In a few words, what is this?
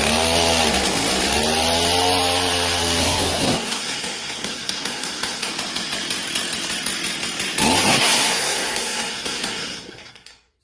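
chainsaw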